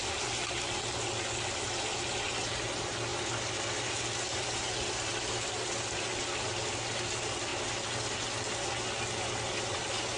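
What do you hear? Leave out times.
Chicken drumsticks sizzling in oil in a nonstick frying pan.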